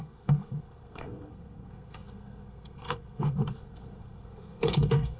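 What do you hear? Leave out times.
Clicks, knocks and handling of hands and a screwdriver as a 12-volt USB and cigarette-lighter socket panel is fitted and wired to a solar charge controller.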